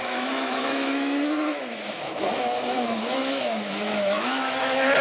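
A Peugeot 207 rally car's engine at high revs on a gravel stage. The pitch drops about two seconds in as the driver lifts, then climbs and wavers through several gear changes. Gravel and tyre noise runs underneath, and the sound swells to its loudest near the end as the car passes close.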